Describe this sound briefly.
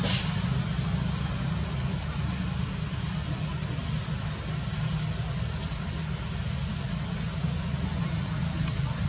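Steady low outdoor background rumble, with a few faint short clicks scattered through it.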